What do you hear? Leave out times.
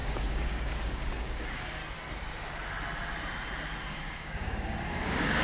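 1978 Datsun 280Z's straight-six engine running as the car drives across grass: the sound fades as it moves off.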